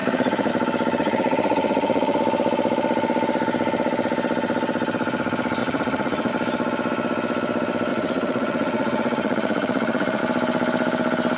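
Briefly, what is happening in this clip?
Power Craft 3 hp air compressor with a 120 L tank running steadily under power, an even mechanical hum with a fixed pitch.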